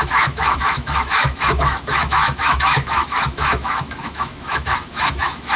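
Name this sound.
paintbrush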